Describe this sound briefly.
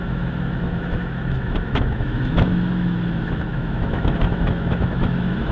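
Race truck's engine heard from inside the cockpit at racing speed, its pitch stepping up and down as it accelerates and slows for corners.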